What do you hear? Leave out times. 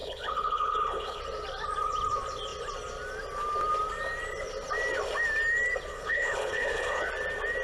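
Wolves howling in long calls, some held on one pitch and some wavering up and down, with faint bird chirps.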